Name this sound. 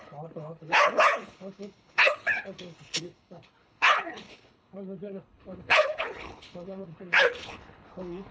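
dog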